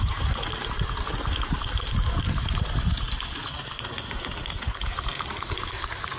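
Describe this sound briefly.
Gauge One live-steam locomotive running along the track.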